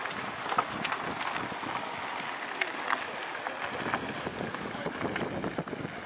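Wind buffeting the microphone over the murmur of a crowd, with a few sharp clicks scattered through.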